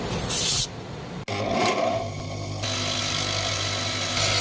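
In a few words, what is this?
lathe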